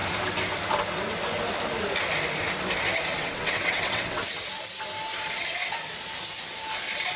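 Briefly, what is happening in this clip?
Chocolate cream cup-filling machine running with a steady mechanical clatter.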